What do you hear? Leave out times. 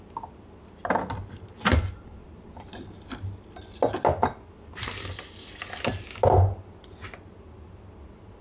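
Kitchen cabinet drawers sliding open and shut on their runners, with many scattered clicks, knocks and clatters of things inside being handled.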